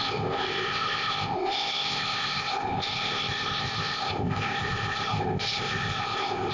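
Wood lathe spinning a large log while a gouge cuts into it: a steady scraping hiss with a ringing tone, broken by short breaks about once a second.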